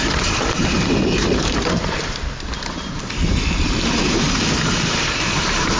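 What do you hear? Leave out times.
Kona Process 153 mountain bike riding down a dirt trail: tyres rolling over rough ground and the bike rattling, with many short knocks.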